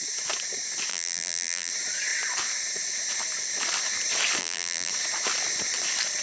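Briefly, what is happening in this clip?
Steady shrill chorus of tropical forest insects, with scattered crackles and clicks of footsteps on dry leaf litter and a few short chirps.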